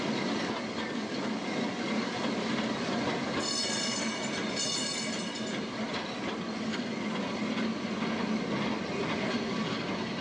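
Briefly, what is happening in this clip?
1930s vintage tramcar running along its rails, heard from inside the car: a steady rumble and clatter of wheels and running gear.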